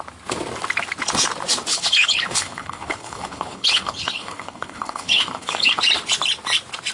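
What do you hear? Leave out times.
A flock of budgerigars chattering with short high chirps while pecking seed from a plastic dish, with many small sharp pecking clicks.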